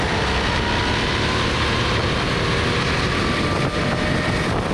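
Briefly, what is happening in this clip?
Go-kart engine running hard, heard from on board the kart, its pitch rising and falling as the driver accelerates and lifts through the corners.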